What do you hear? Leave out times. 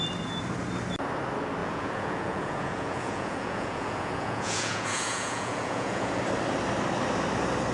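Diesel engines of semi tractor-trailers running as the trucks pull slowly past, with a few short air hisses in between.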